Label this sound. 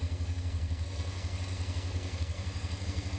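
motorcycle engine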